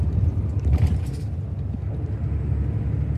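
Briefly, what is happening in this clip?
Steady low rumble of an intercity coach bus.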